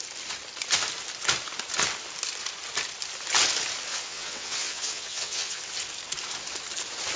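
Dry, tangled vines and dead leaves rustling and crackling as they are pulled apart and cut with a machete, with several sharp snaps and cracks.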